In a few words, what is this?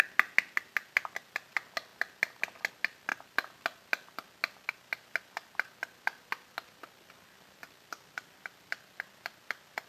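ladle tapping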